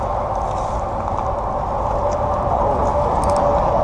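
Spinning reel's drag buzzing steadily as a hooked carp strips line off against it, while the reel handle is being cranked.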